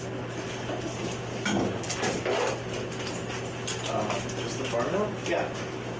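Classroom background with a steady low hum, a single sharp knock a little under two seconds in, and low, scattered voices.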